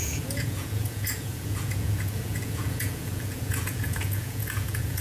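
Small screwdriver driving screws into a plastic three-pin electrical plug: scattered light clicks and ticks at irregular intervals.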